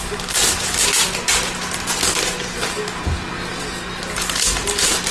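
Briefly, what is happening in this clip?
2021 Panini Donruss Football card pack wrappers being torn open and crinkled in irregular handfuls, with quieter pauses in between.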